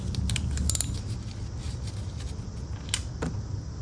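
Socket ratchet clicking in short runs on the 13 mm transmission drain plug as it is loosened, sharp metal clicks over a low steady background rumble, with a brief louder sound near the end.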